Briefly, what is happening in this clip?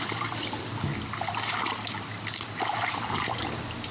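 Shallow muddy water splashing and sloshing in scattered bursts as someone wades and works with their hands in it, over a steady high-pitched drone of insects.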